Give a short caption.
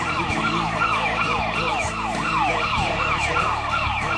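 Ambulance siren sounding continuously in a fast yelp, a rapid run of repeated falling sweeps in pitch.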